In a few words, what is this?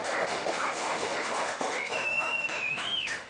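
applause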